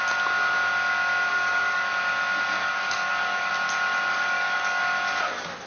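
A steady machine whine: several constant tones over a hiss. It cuts off about five and a half seconds in.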